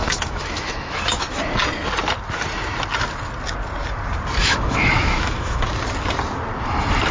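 Dry brush and dead twigs crackling and snapping irregularly as someone pushes and steps through a thicket, over a steady low rumble.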